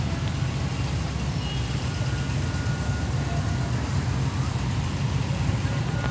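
Steady low rumble of road traffic and vehicle engines, with a faint thin tone heard now and then.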